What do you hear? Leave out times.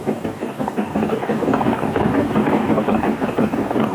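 00 gauge model goods train running over the track, a rapid, dense clatter of wheel clicks.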